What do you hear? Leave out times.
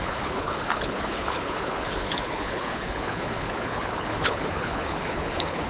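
Steady rushing of a shallow, rocky creek running over stones, with a few faint clicks.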